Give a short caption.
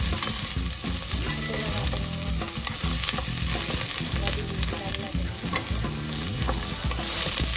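Sliced onion and ginger sizzling in hot oil in a pot, sautéing toward golden, while a wooden spoon stirs them with occasional scrapes and taps against the pot.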